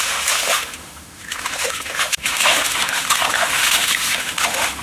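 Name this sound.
water splashing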